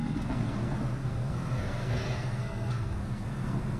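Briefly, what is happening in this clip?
Car engine accelerating, heard from inside the cabin.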